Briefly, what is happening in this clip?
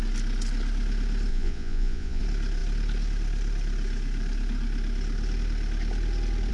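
Toyota Hilux pickup's engine running at low revs as the truck crawls over a rough gravel track, picked up by a microphone mounted low on the outside of the body beside the front wheel.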